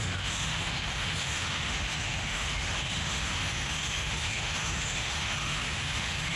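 A large flock of migrating birds perched in a bare tree, many calling at once in a steady, dense chatter.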